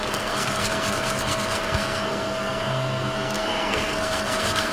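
Small cat-shaped mini desk vacuum switched on and running with a steady whine as it is passed over a card. It is not picking up the scratch-off shavings well.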